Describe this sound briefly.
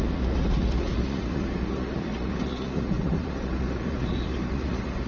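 A car on the move: steady low road and engine rumble.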